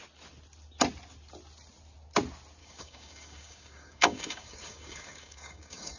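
Footsteps through dry brush and fallen branches, with rustling and small ticks, broken by three sharp cracks of wood snapping or knocking.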